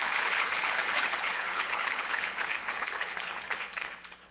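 Audience applauding, many hands clapping, dying away about four seconds in to a faint low steady hum.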